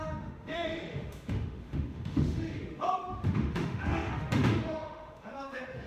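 Short shouted voices over repeated thuds of bare feet stepping and stamping on a wooden floor as karate students drill, echoing in a large hall.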